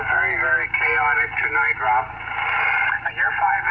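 A man's voice received over single-sideband shortwave radio on the 40 m band: thin and narrow-sounding, cut off above and below, coming from a Yaesu FT-897 transceiver's speaker.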